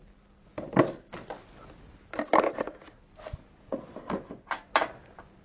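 Scattered clicks, knocks and clatter of hard objects being handled: plaster dental models and expander appliances being picked up and set down on a steel bench, with a denser clatter about halfway through and several quick knocks near the end.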